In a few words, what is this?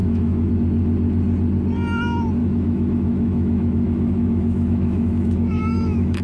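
cat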